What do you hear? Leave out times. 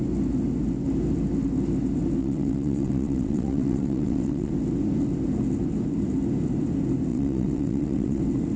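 Airliner cabin noise in flight: a steady, loud rumble of the engines and rushing air, heavy in the low end and unchanging, heard from inside the cabin at a window seat.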